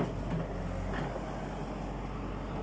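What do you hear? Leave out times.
Backhoe loader's diesel engine running steadily while it digs, with a few short sharp knocks.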